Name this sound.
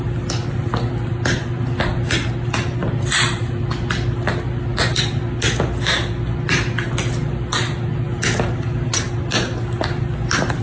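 tap shoes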